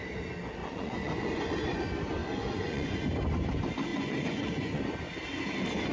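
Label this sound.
train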